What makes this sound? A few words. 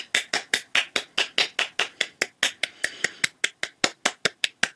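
finger snapping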